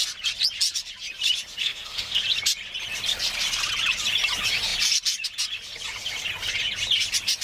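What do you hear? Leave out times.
Budgerigar chattering and warbling without a break, a busy stream of chirps, squeaks and harsher squawks.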